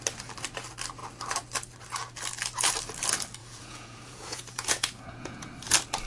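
A foil trading card pack being torn open and crinkled by hand: a quiet run of small, irregular crackles and tearing sounds.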